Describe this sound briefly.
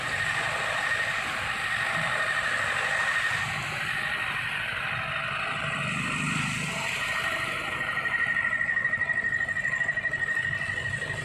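Road traffic noise heard from inside a car.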